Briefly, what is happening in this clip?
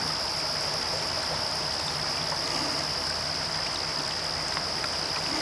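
River water running over rocks in a shallow riffle, a steady, even rush, with a constant high-pitched tone above it.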